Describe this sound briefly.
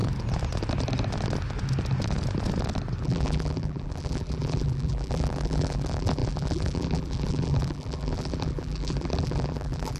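Riding noise on a moving bicycle: steady wind rumble on the microphone with continual small rattles and crackles.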